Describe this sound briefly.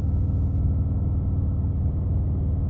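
Harley-Davidson Milwaukee-Eight 114 V-twin of a 2023 Fat Boy, breathing through Vance & Hines Eliminator 300 slip-on mufflers, running steadily at cruising speed on the road.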